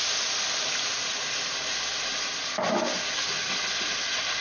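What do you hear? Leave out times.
Chopped onions sizzling in a frying pan while a wooden spatula stirs them, scraping and tapping on the pan. A few sharp knocks stand out.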